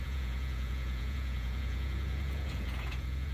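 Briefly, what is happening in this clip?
Rollback tow truck's engine idling steadily with a deep, even drone, with a couple of faint clicks over it.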